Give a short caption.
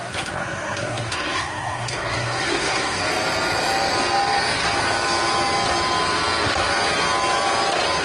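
Dyson toy vacuum cleaner's small battery motor whirring as it is pushed across a rug.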